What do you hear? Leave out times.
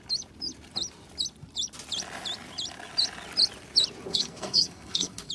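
Newly hatched ducklings peeping.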